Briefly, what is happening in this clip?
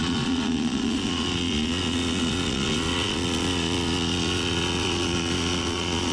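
Bagger motorcycle engine running at fairly steady revs while the bike is held up in a wheelie, with wind buffeting the microphone.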